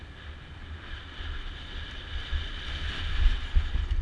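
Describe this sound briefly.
Wind buffeting the microphone of a camera on a mountain biker descending fast, over the noise of the bike's tyres running on a dry dirt trail.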